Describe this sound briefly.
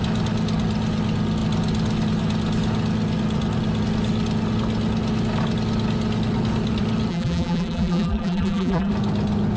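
Rolls-Royce Merlin V12 engine of a two-seat Spitfire T9 running at low power as the aircraft taxis, heard from the cockpit.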